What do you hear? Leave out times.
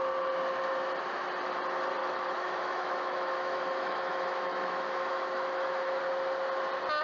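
Steady highway road and tyre noise heard from inside a moving car, with a medium-duty box truck running right alongside, a constant hum under the rush.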